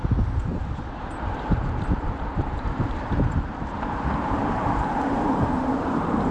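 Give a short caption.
Wind buffeting the microphone of a camera on a moving bicycle, a steady gusty rumble, with road and passing-car noise underneath. Indistinct voices come through at times.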